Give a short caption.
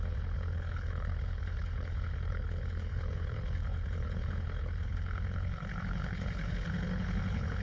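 Cessna 140A's engine and propeller running steadily, a loud, constant low drone.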